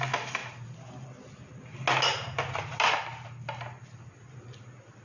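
A bowl and a knife clattering on a tray: a few knocks and clinks, the two loudest about one and a half and two and a half seconds in, over a steady low hum.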